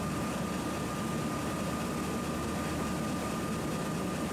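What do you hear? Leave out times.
MEBOR HTZ 1200 horizontal band sawmill running with a steady whine.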